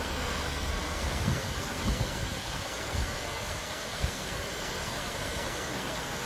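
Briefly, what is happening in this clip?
Water cascading down a stepped rock waterfall: a steady rushing hiss.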